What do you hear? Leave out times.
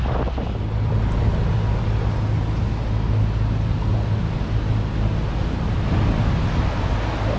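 A jon boat's outboard motor running steadily under way, with wind buffeting the microphone and water rushing past the hull.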